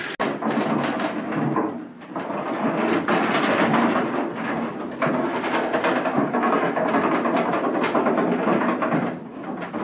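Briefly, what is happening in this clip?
Water rushing steadily along a wooden flume and splashing onto the buckets of an overshot waterwheel.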